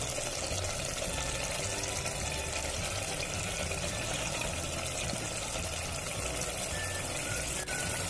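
Oil-heavy masala paste and red chilli powder bubbling and sizzling steadily in an aluminium pot as the spice base fries in the oil.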